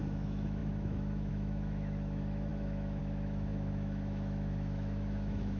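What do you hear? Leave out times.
A motor vehicle's engine running steadily at low speed as it drives.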